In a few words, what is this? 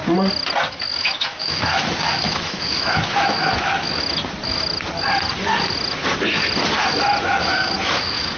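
cricket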